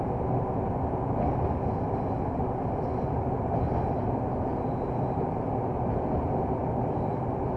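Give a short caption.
Inside the cab of a 060-DA (LDE2100) diesel-electric locomotive under way: the steady run of its Sulzer diesel engine mixed with wheel and rail noise.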